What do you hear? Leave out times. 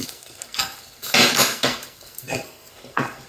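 Hot mustard-oil tempering with garlic and green chilli poured into a pressure cooker of khichdi.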